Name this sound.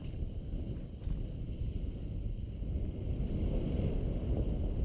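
mountain bike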